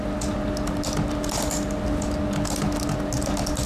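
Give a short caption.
Typing on a computer keyboard: irregular key clicks, some in quick runs, over a faint steady hum.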